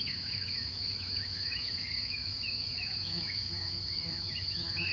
Parterre de grillons et orchestre d'oiseaux au printemps en Chautagne.
France métropolitaine, France, 10 May